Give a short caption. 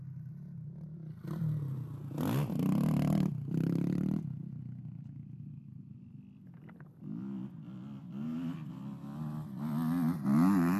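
Four-stroke motocross bikes (Honda CRF450R and Kawasaki KX250Fs) revving in turn, engine pitch climbing and dropping with the throttle.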